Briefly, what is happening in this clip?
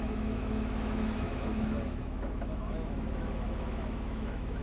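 An engine running steadily, a constant drone with a strong low hum.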